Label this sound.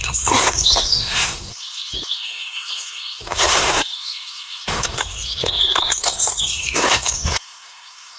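toy cement mixer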